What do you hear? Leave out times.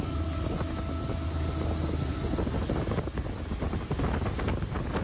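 Motorboat running at speed: a steady low engine drone under the rush of its wake.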